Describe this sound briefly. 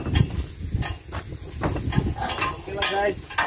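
Irregular knocks and clatter of oil palm fruit bunches being pitched from a pickup bed into a steel dump truck bed with a long pole, over a low rumble.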